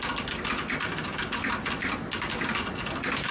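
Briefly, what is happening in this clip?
Continuous typing on a KBP VX80 tenkeyless mechanical keyboard with Cherry MX Brown switches: a dense, uneven stream of keystroke clacks.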